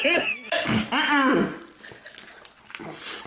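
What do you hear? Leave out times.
A man's voice making loud wordless vocal sounds with bending.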